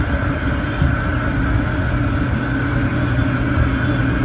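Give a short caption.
Narrow-gauge diesel locomotive hauling a sugar-cane train, its engine hum growing steadily louder as it approaches.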